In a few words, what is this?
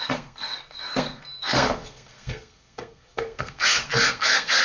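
cordless drill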